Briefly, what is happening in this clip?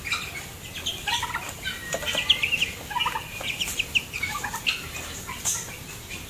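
Chickens feeding, with faint soft clucks and short high cheeps scattered throughout.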